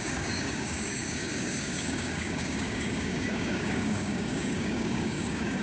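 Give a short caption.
A long freight train of tank cars and coal hoppers rolling past at moderate speed. Its wheels make a steady, loud rumble on the rails.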